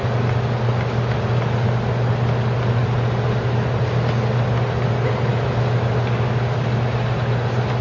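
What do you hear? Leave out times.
Steady low hum with an even hiss over it, a constant machine-like drone that does not change, with a faint click or two.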